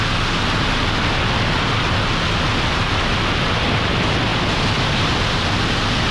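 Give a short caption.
Helicopter in flight: steady engine and rotor noise with a constant low drone underneath, unchanging throughout.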